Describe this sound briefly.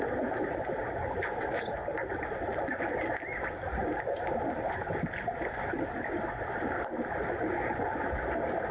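Steady muffled rushing noise heard underwater in a swimming pool during a game of underwater rugby, with a few faint clicks.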